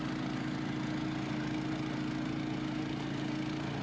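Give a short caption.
Honda HSS1332ATD two-stage snowblower running steadily under load, its single-cylinder engine driving the auger and impeller as they clear and throw wet snow.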